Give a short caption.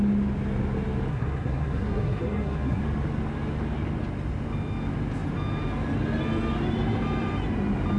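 Heavy diesel engines of a Scania tipper truck and a bulldozer running, the truck's engine held at raised revs to drive the hydraulics as its tipper body lifts.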